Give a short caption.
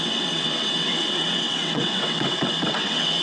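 A steady high-pitched whine over a low hum, with scattered clicks and knocks of a hand tool against a car door.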